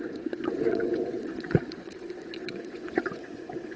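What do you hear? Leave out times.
Muffled underwater sound picked up by a camera held under the sea while snorkeling over a reef: a steady dull rushing of water with many scattered sharp clicks.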